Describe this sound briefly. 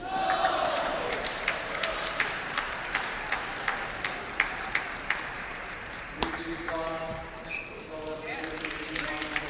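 Celluloid table tennis ball clicking off rackets and the table in quick rallies, with sharp ticks scattered all through.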